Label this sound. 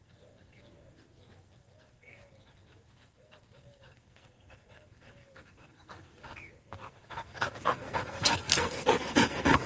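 dog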